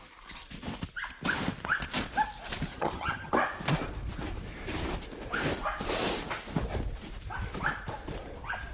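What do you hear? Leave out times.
A dog yelping and whining in short repeated calls, over the crunch of footsteps on snow and dry leaf litter.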